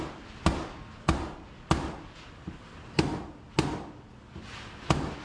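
Mallet striking the frame of a hurricane window eight times, in sharp knocks about half a second apart with two short pauses, to drive the tight-fitting window past a clip it is catching on in the rough opening.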